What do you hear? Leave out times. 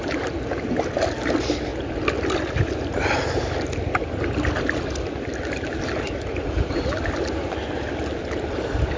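Inflatable kayak being paddled with a double-bladed paddle: the blades dip and pull through calm river water, with small splashes and drips.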